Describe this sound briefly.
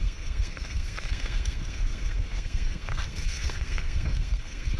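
Mountain bike rolling fast down a dirt forest trail: wind buffeting the microphone in a fluctuating low rumble, tyres running over dirt and leaves, and scattered rattles and clicks from the bike.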